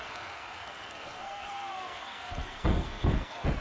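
Steady arena crowd noise with a few faint whistles. About two and a half seconds in come three or four quick heavy thumps.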